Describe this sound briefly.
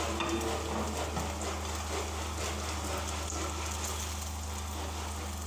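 Vegetable fritters sizzling in shallow oil in a small nonstick frying pan, a crackling hiss with fine spits.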